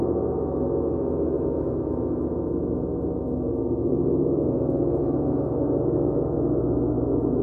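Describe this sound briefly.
Large gongs played continuously in a sound bath: a dense, sustained wash of many overlapping ringing tones that slowly swells and eases, with no single strike standing out.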